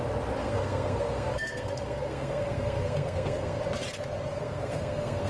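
A wire noodle strainer and ceramic bowls clinking against a stainless steel cooking pot over a steady hum. There is one sharp ringing clink just under two seconds in, and a small clatter about four seconds in as the strainer is tipped over a bowl.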